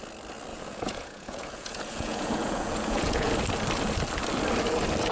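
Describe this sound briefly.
Mountain bike rolling over a rough trail.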